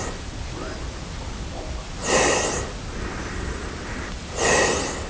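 A man sniffing whisky rubbed onto the back of his hand: three short, faint sniffs through the nose, about two and a half seconds apart.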